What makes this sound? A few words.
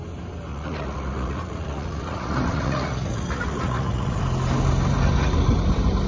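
truck engine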